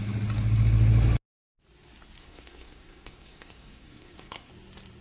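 Mutton pieces sizzling as they fry dry in oil in a non-stick kadai, stirred with a metal slotted spoon that clicks against the pan now and then. A low hum grows louder over the first second and a half, then the sound cuts off abruptly; after a short gap the sizzling resumes, quieter.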